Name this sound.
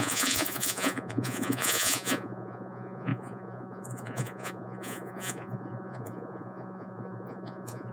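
slime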